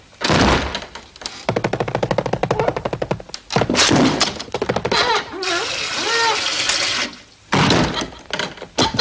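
A wooden door being thumped and rattled: a heavy thunk about half a second in, a fast rattle after it, another thunk, then a wavering squeal in the middle and one more thunk near the end.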